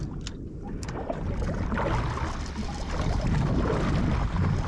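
Wind buffeting the microphone over water slapping against a drifting boat's hull: an uneven low rumble that swells a little after about two seconds. A few faint clicks about half a second and a second in.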